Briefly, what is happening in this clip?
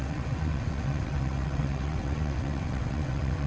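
CASE 465 skid steer's 86 hp diesel engine running steadily under load while powering a 96-inch FFC snow blower throwing snow, heard from inside the cab.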